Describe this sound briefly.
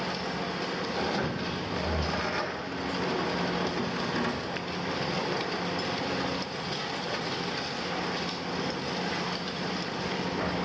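Cat 352F excavator's C13 diesel engine running steadily while concrete and building debris crack and crunch as the machine tears the structure down.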